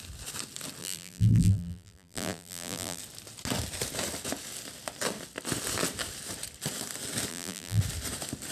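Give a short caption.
Bubble wrap crinkling and crackling as hands unwrap and turn a wrapped parcel, with a few low thumps of handling.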